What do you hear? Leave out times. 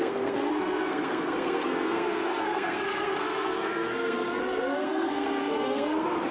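A pack of dwarf race cars with motorcycle engines running hard, several engine notes overlapping and rising and falling in pitch as the cars lap past.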